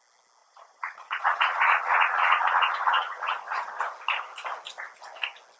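Audience applauding: a dense burst of many claps starts about half a second in and thins to a few scattered claps before stopping.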